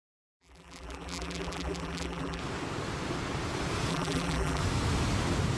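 Silence for about a second, then the steady wash of a sea ambience fades in and slowly grows louder.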